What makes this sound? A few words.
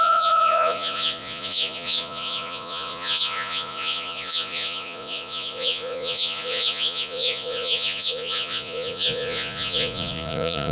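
rooster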